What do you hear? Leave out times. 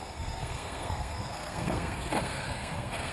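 Ambience of 1/8-scale electric RC buggies racing on an off-road track.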